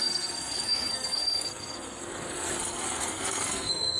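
Emerald-green JR West 103-series electric train rolling along the platform track, its running noise fading as it moves on, with a thin high-pitched wheel squeal over the first two seconds.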